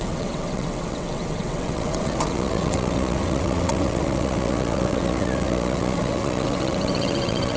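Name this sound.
engine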